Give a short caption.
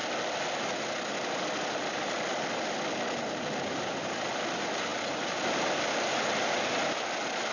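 Boeing B-29 Superfortress's Wright R-3350 radial engines running on the ground just after start-up, a loud steady drone with propeller noise.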